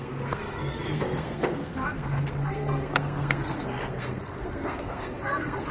Hamburg, Deutschland - Children playing
Annenstraße & Paulinenplatz. Children playing in a park, with the parents.
Hamburg, Germany, 19 April 2019, 17:00